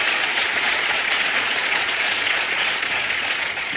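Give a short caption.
Studio audience applauding.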